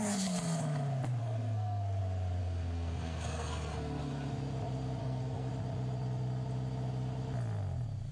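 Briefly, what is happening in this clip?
Car engine idling through an aftermarket HKS muffler.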